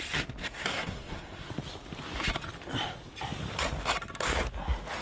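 Black Diamond shovel scooping and scraping snow, packing it under a tent's edge to fill a hollow and level the floor: a run of irregular crunching scrapes.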